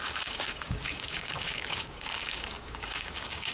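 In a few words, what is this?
slime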